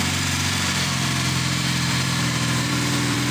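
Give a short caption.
Gravely garden tractor's engine running at a steady speed while it pushes snow with a front plow blade, its tone swelling and shifting as the tractor moves back and forth.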